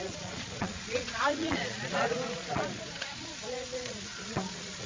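Masala-coated fish frying on a large flat griddle with a steady sizzle, and four sharp clanks of a metal spatula striking the griddle.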